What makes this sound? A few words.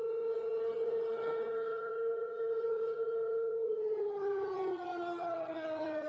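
siren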